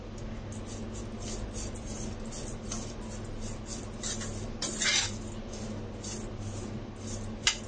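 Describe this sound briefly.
A spoon scraping and clinking against a stainless steel bowl as flattened rice (poha) is stirred with turmeric.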